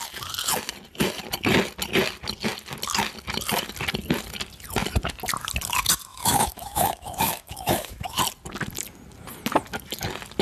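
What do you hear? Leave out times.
Close-miked crunching and chewing of Takis Intense Nacho rolled tortilla chips: dense, rapid crisp crunches as the chips are bitten and chewed, with brief softer gaps.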